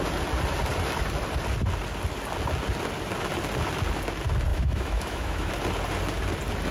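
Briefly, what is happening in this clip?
Steady rain falling, a dense even patter.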